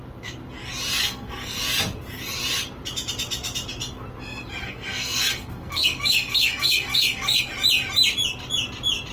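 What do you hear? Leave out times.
Superb fairywren singing: scattered high chirps and a short fast trill.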